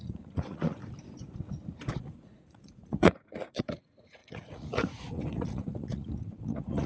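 Scraping, knocking and rustling of a freshly landed king salmon and fishing gear being handled on a kayak, with one sharp knock about three seconds in and a brief hush just after it.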